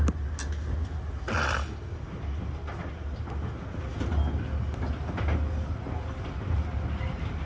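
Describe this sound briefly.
Tobu 50000 series electric train running at speed, heard from inside the driver's cab.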